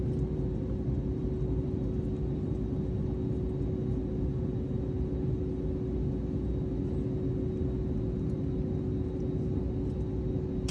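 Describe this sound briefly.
Jet airliner engines heard inside the passenger cabin during takeoff.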